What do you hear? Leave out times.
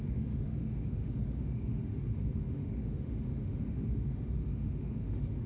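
Steady airliner cabin noise on the landing approach: a loud, even low rumble of engines and rushing air, with a few faint steady tones over it.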